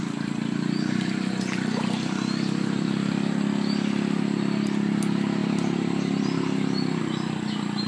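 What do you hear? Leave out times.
A small engine running steadily, a low even hum with no change in pitch, with a few faint high chirps over it.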